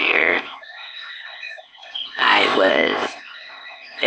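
A woman's voice in drawn-out, wordless phrases about a second long, with the pitch sliding up and down and a pause between them; it sounds like singing or emotional vocalising rather than talk.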